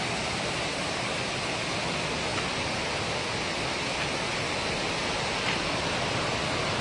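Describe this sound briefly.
Steady rushing of river water in a gorge, an even hiss slowly growing a little louder.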